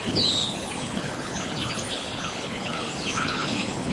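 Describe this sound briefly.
Outdoor ambience with small birds chirping now and then.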